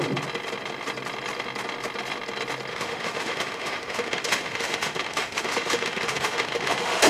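Typewriter keys clattering in a fast, continuous run of keystrokes over a steady low hum, with one louder clack near the end.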